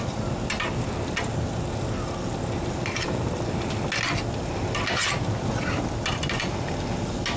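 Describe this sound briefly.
Scattered clicks and clinks of grilling tools, steel tongs and a basting brush knocking against the grill grate and a glass bowl as beef ribs are turned and basted.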